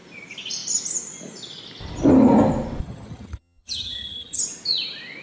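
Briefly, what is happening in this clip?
Tiger calling.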